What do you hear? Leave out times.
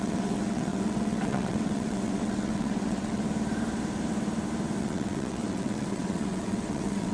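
Keihan 2400 series electric train standing at the platform, its onboard equipment giving a steady hum with several held tones and a low rumble beneath.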